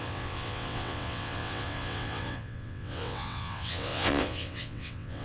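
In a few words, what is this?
RC car motor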